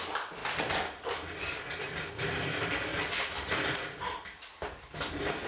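A chair being moved into place and sat in: a run of knocks and scraping.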